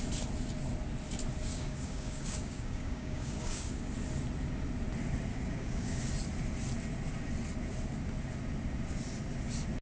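Passenger train running along the line, heard from inside the carriage: a steady low rumble of wheels on rail with a faint steady whine above it. The sound cuts out for an instant near the end.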